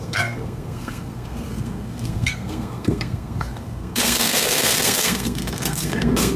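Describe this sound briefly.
Workshop handling noises: scattered small clicks and clinks of parts and tools being picked up and set down.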